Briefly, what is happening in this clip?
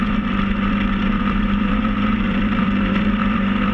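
SSR 110 pit bike's small four-stroke single-cylinder engine running under way.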